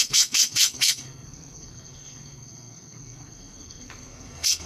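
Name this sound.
bulbul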